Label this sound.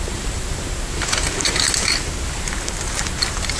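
knife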